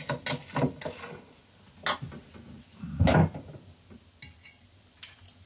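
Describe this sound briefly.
Small clicks and knocks of a glass bottle and tableware handled on a wooden table.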